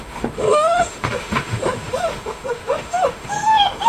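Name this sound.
puppy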